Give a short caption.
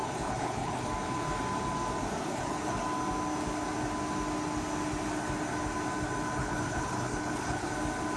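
Machinery of a running industrial short-cut pasta line, a steady loud drone of motors and fans with a constant whine on top.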